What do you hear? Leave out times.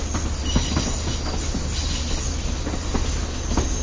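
Passenger train cars rumbling and rattling along the track, heard from an open vestibule.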